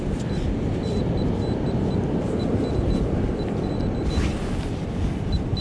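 Wind buffeting the microphone in a steady low rumble. Under it, a handheld metal-detecting pinpointer gives short, faint, high beeps over and over as it is probed through the sand of a dig hole.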